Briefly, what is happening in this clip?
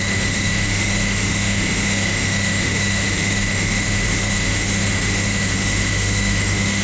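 Steady drone of power-plant ash-handling machinery: a low hum under a hiss.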